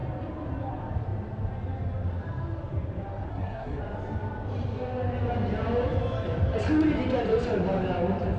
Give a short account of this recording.
Le Tour 'caravan'. An advertising and promotional vehicle cavalcade that precedes the racing cyclists approximately one hour before the actual race itself passes by. Sound bouncing around in between the buildings from the next street, 300m away